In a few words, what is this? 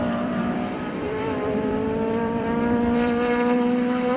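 race car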